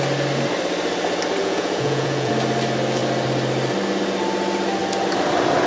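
A fishing boat's engine runs with a steady hum and rush. A slow line of soft, held low notes, stepping from one pitch to the next every second or two, sits over it.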